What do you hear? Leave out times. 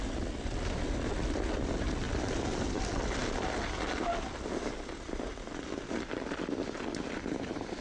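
Steady rushing noise of a mountain bike riding down a snow-covered road: tyres rolling over snow with wind buffeting the chest-mounted camera's microphone, swelling at times.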